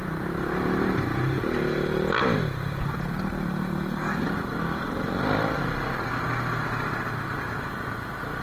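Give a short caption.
Dirt bike engine running while riding along a lane, rising and falling with the throttle.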